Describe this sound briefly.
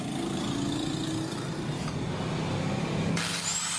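Electric hand power tool running with a high whine that rises and dips in pitch as it is worked.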